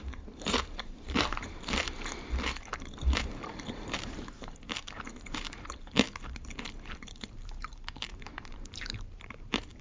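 A person chewing a crunchy snack close to the microphone: irregular crisp crunches, dense at first and thinning out, with one sharper crack about five and a half seconds in.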